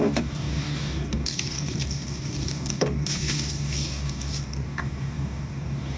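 Water pouring from the spout of a 10-litre watering can onto soft, loose soil, splashing and trickling as it soaks the ground around seedlings. The splashing is heaviest from about a second and a half to three and a half seconds in.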